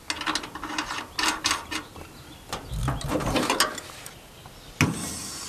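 An Allen wrench clicks and scrapes in the brass service valve of a mini-split condenser as the valve is turned open. About four and a half seconds in there is a sharp click, then a fading hiss as refrigerant flows out of the condenser and charges the line set.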